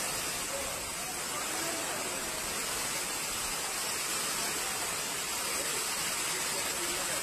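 Heavy monsoon rain and floodwater rushing through a street: a steady, loud rushing noise that stays even throughout.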